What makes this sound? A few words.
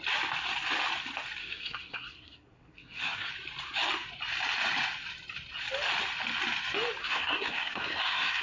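rustling leaves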